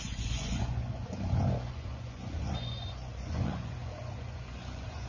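Diesel engine of a Caterpillar 120K2 motor grader running under load as its blade cuts the road shoulder, the engine note swelling and easing about once a second.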